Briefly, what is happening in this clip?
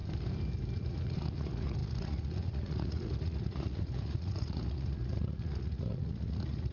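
Several motorcycles idling together in a steady low rumble, the camera's own bike loudest, with a few faint clicks.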